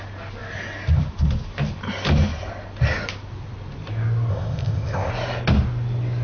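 Doorway pull-up bar knocking and thumping against the door frame as it is grabbed and hung from for pull-ups: a handful of sharp knocks, the loudest about two seconds in. A low steady hum runs for a few seconds midway.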